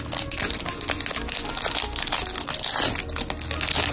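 A hockey card pack's wrapper being torn open and crinkled by hand: a dense run of crackling that starts about half a second in.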